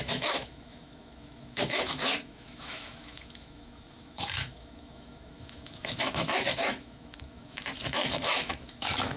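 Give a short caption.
Kitchen knife slicing down through a block of firm cheese onto a plastic cutting board.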